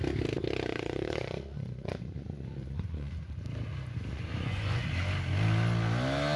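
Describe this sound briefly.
Dirt bike engines running on a forest trail.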